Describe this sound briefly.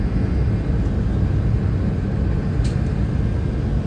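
Steady cabin rumble of an Airbus A380 on its descent, the engines and airflow heard from inside the passenger cabin, with a faint steady whine above the rumble.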